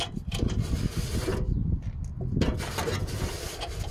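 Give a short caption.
Rusty exhaust bracket nut being worked off its threaded stud by hand: a run of gritty scraping and rubbing of metal and rust.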